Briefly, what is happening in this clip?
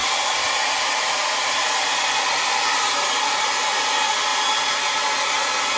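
Handheld hair dryer running steadily at full blow, used to push wet acrylic paint across a canvas.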